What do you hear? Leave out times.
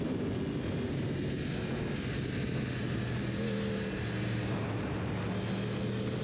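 2012 Yamaha YZF-R1's crossplane inline-four engine being ridden hard, revving up and dropping back again and again as the rider works through the gears.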